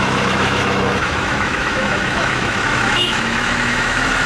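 Diesel truck engines running as trucks move off, a steady low engine rumble.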